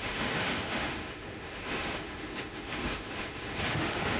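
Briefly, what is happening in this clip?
Rustling of a collapsible fabric cat tunnel being unfolded by hand.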